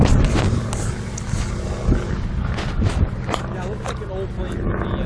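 A loud knock as the phone starts recording, then a steady low rumble with more handling knocks, typical of wind on a phone microphone, and faint voices about three and a half seconds in.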